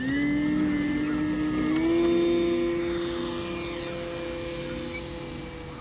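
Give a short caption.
SunnySky X2814 brushless electric motor and propeller of a 3D-printed RC power glider throttling up for takeoff.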